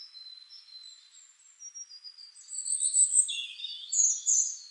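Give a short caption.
Songbirds singing faintly.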